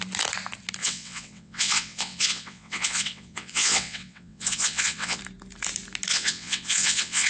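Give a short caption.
Black foil blind-box pouch crinkled and torn open by hand: irregular crackling and rustling throughout.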